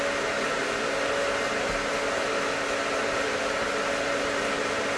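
Steady hum with an even hiss, unchanging throughout.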